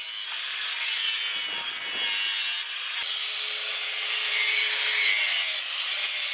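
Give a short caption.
Angle grinder with an abrasive disc grinding the leaf-spring steel of a cleaver blade: a steady motor whine under a loud hiss of grinding.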